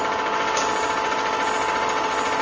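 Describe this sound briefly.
Home-movie film projector running: a steady mechanical clatter and whir with a constant hum, broken by a few faint clicks.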